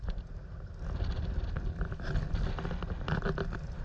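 Wind buffeting the microphone in a steady low rumble that gets louder about a second in, with water lapping against an inflatable paddleboard and scattered sharp splashes and knocks.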